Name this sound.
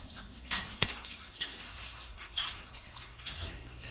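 grandfather clock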